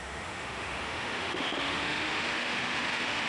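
A mechanical whine rising steadily in pitch over a rushing noise that grows louder, with a couple of faint clicks.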